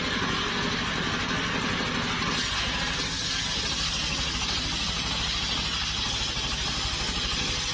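Engine-driven mobile circular sawmill running steadily, its engine pulsing evenly. From about two and a half seconds in, the large circular blade rips along a log and adds a harsh, hissing cutting noise.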